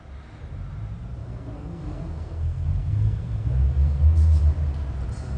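A low rumble that builds steadily and is loudest about four and a half seconds in.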